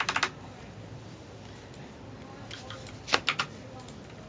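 Glossy Panini Select trading cards being flipped through by hand, giving light clicks as the cards snap off the stack. The clicks come in two quick clusters, one just after the start and one about three seconds in.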